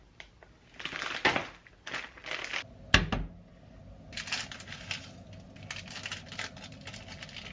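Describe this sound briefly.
Kitchen sounds of cooking instant ramen: a plastic noodle packet rustling, and scattered sharp clicks and knocks of utensils and the pot.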